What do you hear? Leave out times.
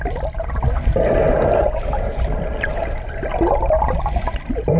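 Muffled underwater churning and bubbling from paddling swimming strokes, heard from a camera submerged in lake water.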